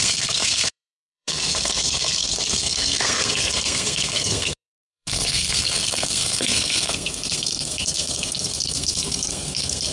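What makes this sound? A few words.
frying oil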